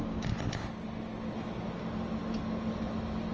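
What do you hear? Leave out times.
TIG welding a 10-gauge steel reinforcement plate onto a lower control arm.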